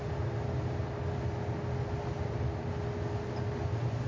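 Steady low rumble of an indoor shooting range's ventilation system, with a faint steady hum above it.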